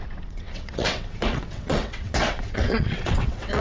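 Irregular knocks and clicks, about seven of them, starting about a second in: handling noise from the camera being moved about.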